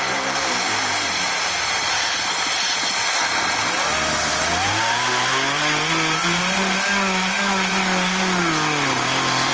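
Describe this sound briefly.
Compressed air at about 75 PSI hissing through a small 3D-printed air turbine coupled to a 6-volt motor used as a generator.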